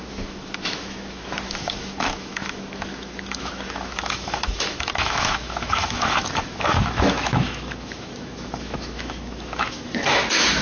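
Cat attacking a catnip-stuffed plush bear on a tile floor: scattered rustles, scratches and knocks, the loudest a pair a little past halfway and another cluster near the end.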